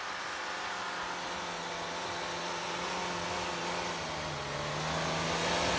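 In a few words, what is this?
SUV engine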